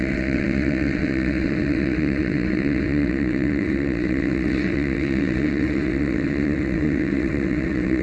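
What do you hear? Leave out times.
Fire engine running its pump steadily: a constant engine hum over an even rushing hiss while the hose lines flow.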